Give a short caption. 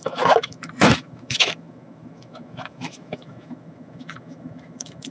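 Plastic trading-card sleeve and rigid toploader being handled: soft rustles and scrapes of plastic.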